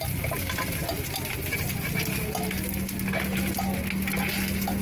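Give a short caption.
Cimin and cilor frying on a round multi-hole griddle pan, sizzling steadily, with the repeated scrape and tap of the cook's utensil as he stirs and turns the pieces.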